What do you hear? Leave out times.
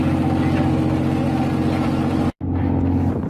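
Steady low machinery drone on a crab boat's deck: the vessel's engine and deck hydraulics running.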